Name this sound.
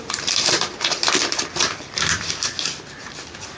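banknotes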